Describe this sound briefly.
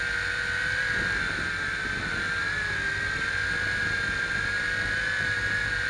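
WLtoys V262 quadcopter's electric motors and propellers whining steadily, heard up close through its onboard camera, the pitch rising and falling a little as the throttle changes.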